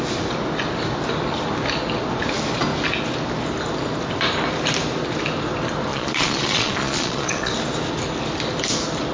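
Close-miked eating sounds: chewing and wet mouth clicks, and fingers pulling apart rotisserie chicken meat, as scattered short sharp clicks over a steady faint hum.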